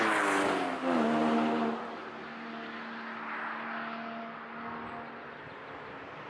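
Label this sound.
car engine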